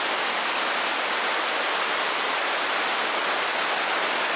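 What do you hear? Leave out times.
The Aare river running fast over rapids: a steady rushing of white water.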